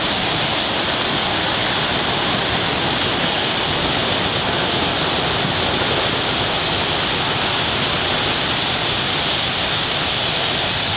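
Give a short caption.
Heavy hurricane swell breaking over rock ledges: a steady, unbroken roar of white water with no single crash standing out.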